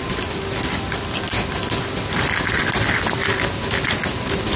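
Fingers handling a metal wristwatch on its steel link bracelet: faint scattered clicks and clinks of the links and case, with one sharper click about one and a half seconds in.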